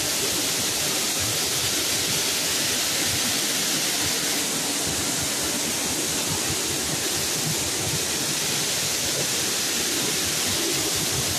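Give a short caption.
Dry Falls on the Cullasaja River, heard from behind its falling curtain of water: a steady, even rush of water running with good flow.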